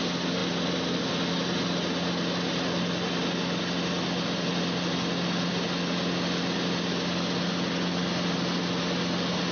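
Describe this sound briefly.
Robinson R22 Beta II helicopter in flight, heard from inside the cabin: the Lycoming four-cylinder piston engine and rotors make a loud, steady drone with a strong low hum over dense noise.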